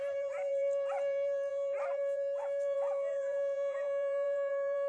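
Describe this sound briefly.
Outdoor tornado warning siren sounding a steady tone.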